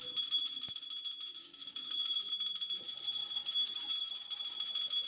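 Small brass puja hand bell rung continuously, its clapper striking rapidly for a steady, high, bright ringing, as is done while offering bhog to the deity.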